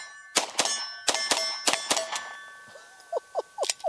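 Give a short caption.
Glock 43X 9 mm pistol fired in several quick double taps, the hits ringing off steel targets after each shot.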